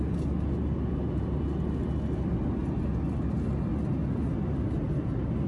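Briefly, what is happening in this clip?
Airliner cabin noise: a steady low rumble of engines and air.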